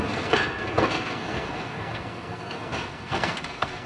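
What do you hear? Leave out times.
Fremantle Municipal Tramways electric tram No. 29 passing on its track. A low hum from its motors and running gear swells as it comes by and fades as it moves away.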